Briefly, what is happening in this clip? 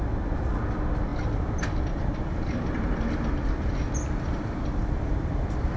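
Jet airliner engines heard at a distance as a steady rumble with a faint hum, as aircraft move on the runway.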